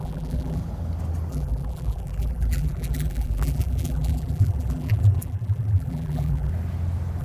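Wind buffeting the phone's microphone: a steady, loud low rumble with a few faint ticks over it.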